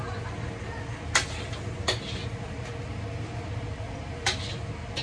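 A metal ladle clinks four times against the wok and the soup bowls as soup is served. Under it runs a steady low hum of kitchen machinery.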